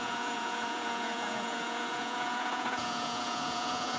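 Electric mixer grinder running steadily at full speed, blending a jar of milk: an even motor whine over the churning of the liquid.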